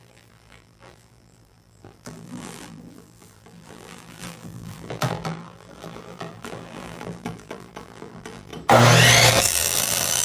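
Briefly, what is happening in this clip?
A 3-inch PVC pipe being slid and positioned against a saw fence.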